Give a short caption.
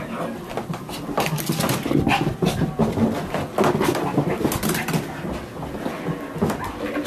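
Small dog playing with a sock, making dog sounds, with many irregular clicks and scuffles as it runs and shakes it.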